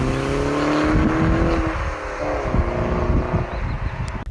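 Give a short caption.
Mini Cooper S (R56) hatchback driving past at speed.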